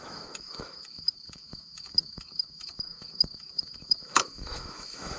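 Steady high-pitched trilling of crickets, pulsing slightly, with scattered faint clicks and rustles and one sharper click about four seconds in.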